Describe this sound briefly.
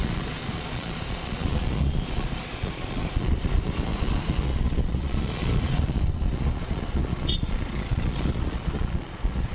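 Riding a Suzuki Gixxer 250 motorcycle through town traffic: wind rumbling over the microphone and the single-cylinder engine running.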